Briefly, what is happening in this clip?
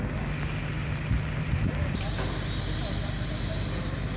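Heavy diesel engine of a large mobile crane running steadily while it holds a concrete bridge beam aloft.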